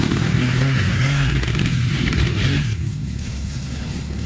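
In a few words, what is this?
ATV engine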